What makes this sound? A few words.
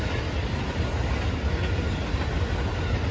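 freight train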